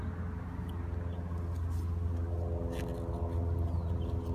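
Steady low mechanical hum, as of an idling engine or motor, with a few faint clicks over it.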